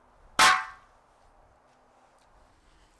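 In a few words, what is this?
knife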